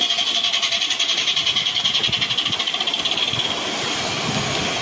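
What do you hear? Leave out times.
Cheddar Models Iver live-steam model locomotive running with a train on garden-scale track: a steady steam hiss with fast, even exhaust beats.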